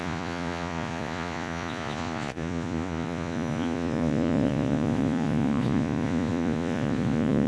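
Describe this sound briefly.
City street traffic noise.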